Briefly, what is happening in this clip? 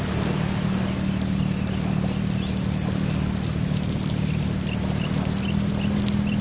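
Dusk ambience with insects droning at a steady high pitch over a low hum.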